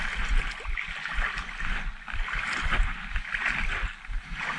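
Shallow rock-pool water sloshing and splashing in uneven surges, as from someone wading through it.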